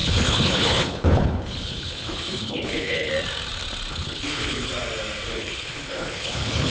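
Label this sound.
bicycle tyres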